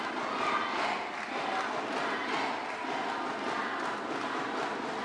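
Indistinct crowd chatter and distant voices in a sports arena, a steady background din with no single sound standing out.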